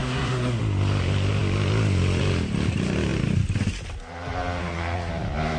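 Dirt bike engine revving hard under load as the bike claws up a steep, loose dirt slope, its pitch rising and falling. It eases off briefly about three and a half seconds in, then revs up again.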